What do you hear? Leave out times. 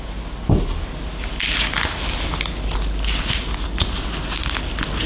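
Baking paper being peeled off a frozen semifreddo loaf, crinkling and tearing in short irregular bursts, with a few sharp clicks and one low knock.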